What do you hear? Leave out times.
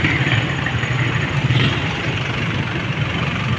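Street traffic: a steady low rumble of motor vehicle engines running nearby, with a few brief swells as vehicles pass.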